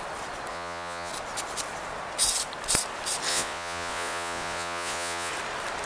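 Sweetgrass and palmetto strips rustling and scraping as they are worked through the stitches of a coiled basket: a few short scratchy bursts about two and a half seconds in and a couple more later, over a faint steady hiss.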